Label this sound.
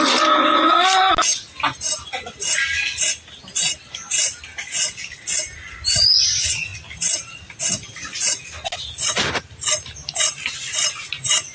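kitchen utensil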